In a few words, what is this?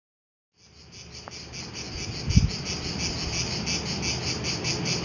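cicada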